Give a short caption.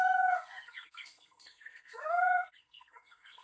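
A flock of free-range chickens and chicks clucking and peeping while pecking at scattered feed, broken by three loud, drawn-out high calls.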